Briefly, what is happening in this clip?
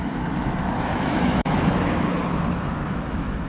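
A motor vehicle passing by.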